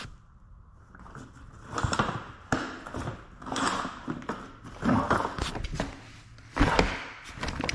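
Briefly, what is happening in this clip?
Rustling handling noise from the body-worn camera rubbing on clothing, with irregular thuds and clunks of someone moving about and rummaging among hand tools.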